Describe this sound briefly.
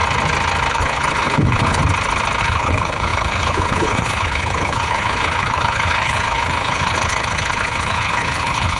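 Tractor engine idling steadily.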